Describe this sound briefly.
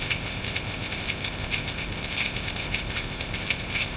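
Underwater crackle heard through a GoPro's waterproof housing: a steady, dense patter of tiny clicks, typical of the sea's background crackle from the seabed.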